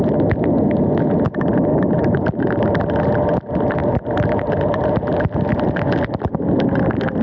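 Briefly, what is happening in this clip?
Electric dirt bike's motor whining at a steady pitch over the hiss of tyres on a wet road, with frequent crackles.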